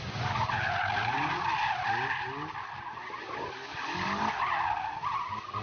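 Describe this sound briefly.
Lindsay Special's engine revving hard in short bursts, the revs climbing and dropping again and again as the car is driven through a tight cone course, with tyres squealing on concrete.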